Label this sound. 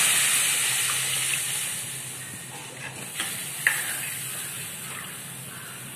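sizzling liquid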